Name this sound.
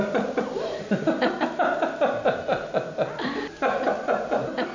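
laughter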